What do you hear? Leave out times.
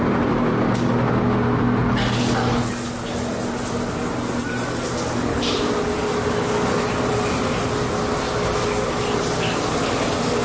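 A steady low hum.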